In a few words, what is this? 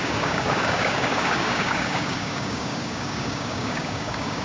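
canoe paddle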